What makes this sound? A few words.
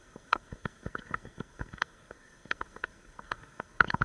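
camera rattle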